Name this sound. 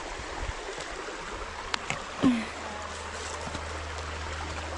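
stream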